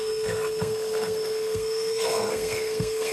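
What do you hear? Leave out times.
Vacuum motor running steadily with a constant whine, with the nozzle scraping, knocking and rubbing against surfaces.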